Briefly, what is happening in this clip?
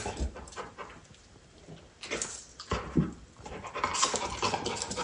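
Golden retriever panting from the exertion of ball play, the panting easing off briefly a couple of times.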